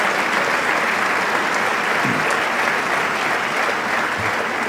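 Sustained applause from a large crowd of people clapping, steady throughout.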